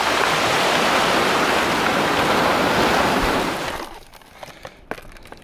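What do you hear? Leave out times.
Surf breaking and washing up a shingle beach, a steady rushing of water.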